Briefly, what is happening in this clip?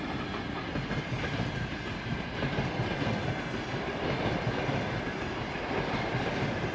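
A long passenger train's coaches rolling past at speed: the wheels run on the rails with a steady, loud clatter over the rail joints.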